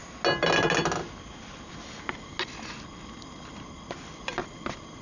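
Steel frying pan clattering and ringing against the camp stove's wire grate for about a second, followed by a few light clicks and taps as cubes of bear fat are dropped into the dry pan.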